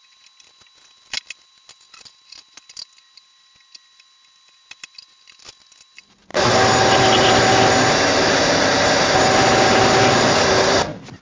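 Light clicks and taps of tooling being handled at a bowling-ball drill press. Then the drill press and its dust-extraction vacuum run with a loud, steady whir for about four and a half seconds, starting and stopping abruptly.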